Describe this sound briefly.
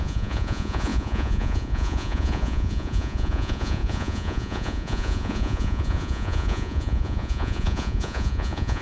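Freight train cars, a tank car and open-top hoppers, rolling past in a steady rumble, with wheels clicking over the rail joints throughout.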